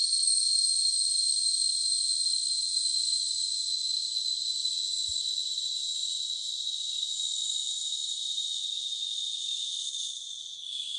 Sound effects > Objects / House appliances
Hourglass - Sand flow light
A decorative hourglass with sand flowing downwards. It is very small, only 20 seconds. * No background noise. * No reverb nor echo. * Clean sound, close range. Recorded with Iphone or Thomann micro t.bone SC 420.
clock, desert, effect, experimental, fantasy, fx, game-sound, hourglass, magic, magical, magician, oasis, persian, princeofpersia, reverse, rpg, sand, sands, sorcery, spell, tick-tock, tictac, time, waves, witch, wizard